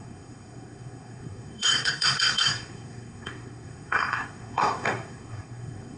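Kitchen dishes and utensils clinking: a quick run of about five sharp, ringing clinks, then two more clatters a couple of seconds later.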